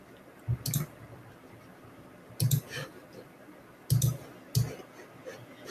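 Computer mouse clicking: about five separate sharp clicks spaced a second or two apart. The mouse is a noisy one.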